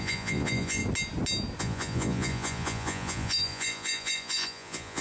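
Blacksmith's hand hammer striking a small forged steel fin held in tongs on an anvil, in a quick steady run of light blows at about four a second, each with a bright metallic ring from the anvil. The blows get lighter near the end.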